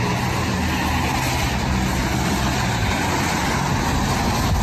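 Road traffic on a rain-wet street: a steady hiss of tyres, with the low hum of a vehicle engine that fades out about three seconds in.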